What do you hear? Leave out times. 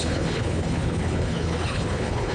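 Steady outdoor background noise with a few short, sharp high chirps or squeaks.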